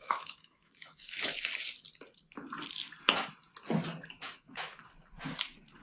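A person chewing a mouthful of chicken shawarma with his mouth closed: an irregular run of short chewing sounds.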